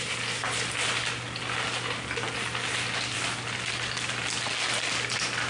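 A clear plastic bag crinkling and rustling irregularly as hands dig through the seafood inside it, over a steady low hum.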